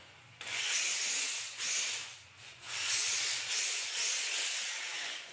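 Brushless-powered Tamiya Hotshot RC buggy sliding in circles on a smooth garage floor: its tyres scrub and its drivetrain runs in surges as the throttle is opened and closed, the longest surge in the second half.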